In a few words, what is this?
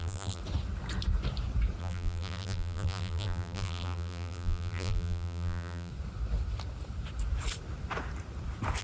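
footsteps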